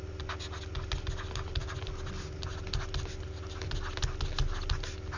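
Stylus scratching and tapping on a tablet while words are handwritten: one longer stroke at the start, then many short scratches and ticks, over a steady low hum.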